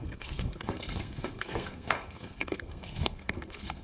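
Quick footsteps on a hard concrete floor, irregular thuds and knocks several times a second, with clothing and kit rustling close to the microphone.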